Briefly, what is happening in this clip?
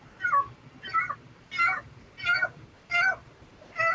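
A cat meowing over and over: about seven short calls, each falling in pitch.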